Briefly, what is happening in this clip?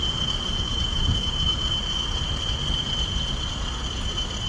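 Continuous high-pitched cricket-like insect trill on one steady pitch, with a low rumble underneath.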